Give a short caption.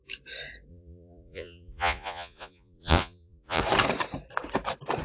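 Close-up eating sounds: fingers picking food from clear plastic takeaway containers, making many short clicks and crackles, with chewing in between.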